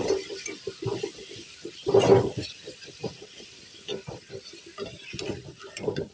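Steel spoon scraping and knocking against a steel pot and plate as cooked rice is scooped out and served, in a run of irregular small clinks and scrapes. A louder scrape comes about two seconds in, and a sharp knock near the end.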